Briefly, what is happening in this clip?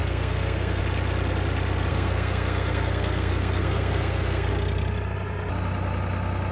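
Swaraj 963 FE tractor's diesel engine idling steadily with a low, even hum.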